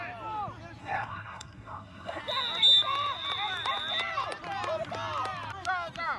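Many voices shouting and calling over each other during a football play, with a steady high tone about two and a half seconds in that lasts under two seconds and returns near the end.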